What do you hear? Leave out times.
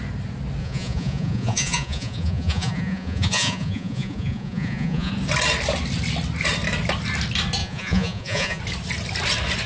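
A pot of crab curry bubbling over a wood fire.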